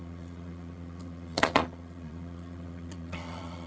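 Small wired guitar parts and wire being handled on a copper-foil-shielded control plate: two quick, sharp clicks about one and a half seconds in and a soft rustle later, over a steady low electrical hum.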